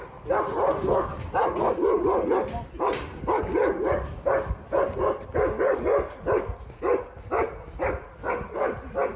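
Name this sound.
dog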